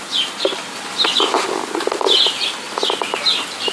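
Songbirds chirping: short calls that fall in pitch, repeating every half second or so. Scattered light clicks and knocks sound underneath.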